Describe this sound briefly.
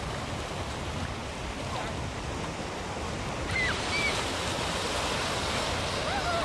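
Ocean surf washing steadily in the shallows.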